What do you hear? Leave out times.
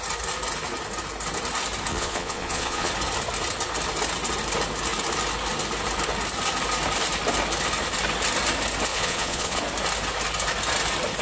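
Tube ice machine harvesting: cylinders of ice clattering down the steel discharge chute into a plastic basin over the machine's steady mechanical rattle.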